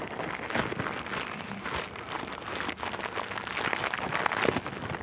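Clear plastic parts bag of spare seals crinkling and rustling as gloved hands handle and dig through it, with a dense run of small crackles.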